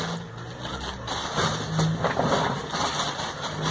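Rustling and crinkling of plastic and cardboard packaging as cosmetic products are handled and set down, irregular, with louder bursts about two seconds in and near the end.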